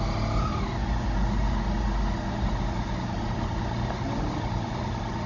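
Yamaha Tracer's three-cylinder engine running at low revs as the motorcycle rolls slowly along with a passenger aboard, the drone swelling slightly about half a second in.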